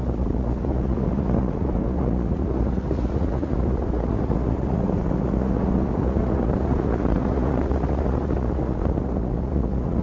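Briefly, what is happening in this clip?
C5 Corvette Z06's LS6 V8 heard from inside the cabin while being driven in third gear.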